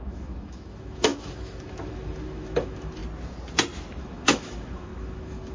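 Four sharp knocks as the panels and control-box housing of a Daikin split-system outdoor unit are handled during reassembly, the first about a second in and three more close together a few seconds later, over a faint steady hum.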